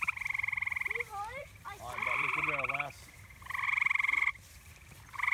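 Frogs calling: a run of rapid trills, each under a second long, repeating with short gaps between them.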